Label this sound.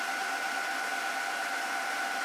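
server fan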